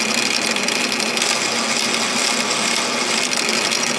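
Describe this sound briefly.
Metal lathe running slowly in back gear during a thread-cutting pass.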